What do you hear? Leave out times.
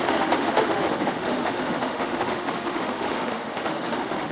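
A small motor scooter's engine running while riding along a rough gravel track, mixed with steady wind and tyre noise.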